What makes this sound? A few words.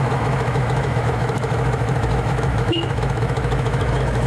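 motorcycle engine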